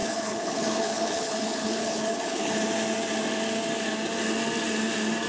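Electric mixer grinder running steadily, grinding mint chutney in its jar: a loud, even motor whine with the blade churning the paste. It is switched off right at the end and spins down.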